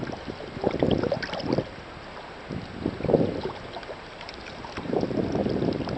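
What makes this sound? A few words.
water splashing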